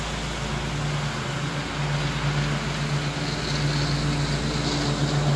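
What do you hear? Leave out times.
Ariens Ikon zero-turn riding mower's engine running steadily as it mows, a low steady drone that swells and eases slightly as the mower moves across the lawn.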